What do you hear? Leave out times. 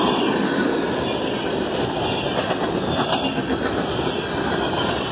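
Cars of a mixed freight train rolling past close by: a steady rumble and clatter of steel wheels on the rails.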